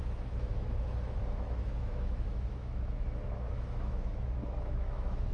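A small passenger ferry's engine droning steadily as the boat runs through the water, a low hum with a faint steady tone above it, with wind buffeting the microphone.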